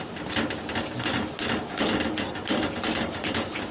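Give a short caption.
A spoon stirring and scraping around a steel kadai of milk cooking down into khoya, with irregular light clicks and scrapes. The mixture is kept moving so it does not stick or form lumps.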